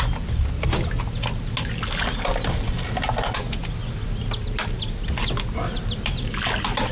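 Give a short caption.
Birds chirping over a steady high whine, with scattered small clicks and splashes as handfuls of fishing bait are tossed onto calm water.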